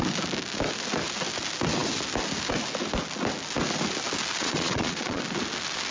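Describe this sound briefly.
Many fireworks going off at once: a dense, unbroken barrage of bangs and pops from bursting rockets and firecrackers.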